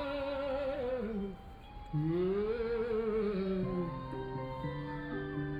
Tamsui District, New Taipei City - party
Riverside Park at night, In the woods next to the restaurant, Just some of the kids games and activities, Binaural recordings, Sony PCM D50 + Soundman OKM II